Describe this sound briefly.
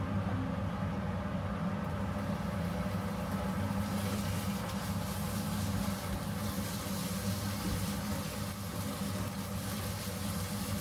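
Kitchen cooker hood fan running with a steady hum.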